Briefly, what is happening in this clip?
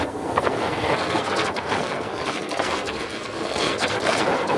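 Small motorcycle riding along a dirt track: wind rushing over the microphone, mixed with engine and tyre noise on the loose surface and many small knocks from the bumps.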